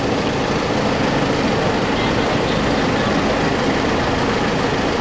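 Large truck engine running steadily.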